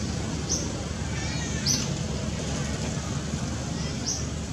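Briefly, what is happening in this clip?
Outdoor ambience.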